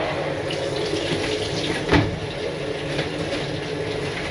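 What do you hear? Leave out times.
Top-loading washing machine: a few clicks and two short beeps.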